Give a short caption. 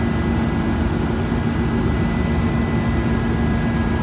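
Steady hum and fan noise of running equipment, with a constant low tone and a fainter high whine.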